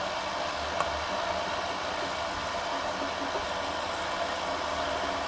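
Steady, even hiss of background noise with no distinct events, and one faint click about a second in.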